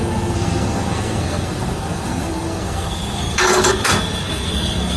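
Steady low rumble of street background noise, with two short clattering noises a little after three and a half seconds and again about half a second later.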